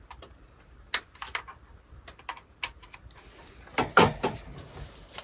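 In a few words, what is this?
handling noise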